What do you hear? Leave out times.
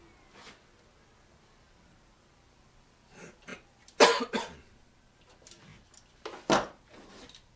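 Battery charger's spring-loaded alligator clamps being unclipped from a car battery's terminals and their cables handled.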